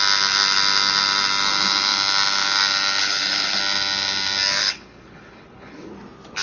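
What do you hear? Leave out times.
Tattoo machine buzzing steadily as the needle works on the skin.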